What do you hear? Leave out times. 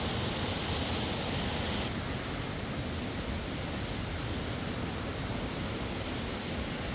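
Steady rush of falling water from a waterfall, a loud, even hiss without rhythm.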